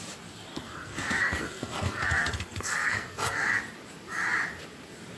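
Green-cheeked conure giving five harsh squawks in quick succession, starting about a second in.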